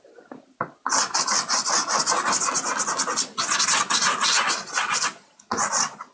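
Pastel stick scratching across Pastelmat paper in quick strokes for about four seconds, followed by two short taps.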